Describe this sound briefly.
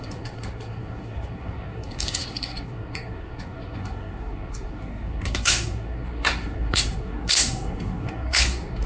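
Plastic back cover of a Samsung Galaxy A20e snapping onto the phone's frame as it is pressed down along the edges.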